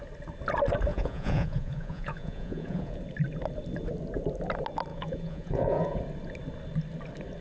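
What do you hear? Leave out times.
Underwater sound of scuba divers' exhaust bubbles rising past the camera.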